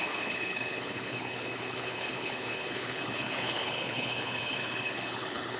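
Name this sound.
leaf blower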